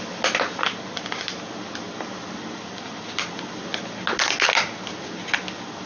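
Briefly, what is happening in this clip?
Packaging being handled, crinkling and rustling in short, irregular bursts.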